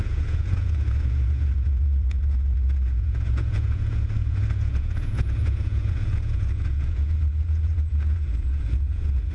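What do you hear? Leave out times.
Fire tanker truck driving at highway speed: a steady, loud low rumble of its diesel engine with road and wind noise on the outside-mounted camera's microphone.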